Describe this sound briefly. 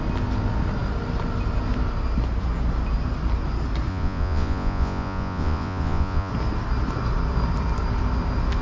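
Steady outdoor city ambience: a continuous low rumble of passing road traffic with a faint general hum over it.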